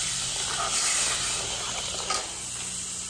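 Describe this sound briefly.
Water from a stovetop kettle poured into a pot of rice that has been sautéed in oil, sizzling and hissing as it hits the hot pan.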